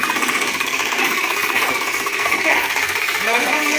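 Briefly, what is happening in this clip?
Swaraj 744 FE tractor's three-cylinder diesel engine running with a steady, fast clatter. Faint voices are heard alongside.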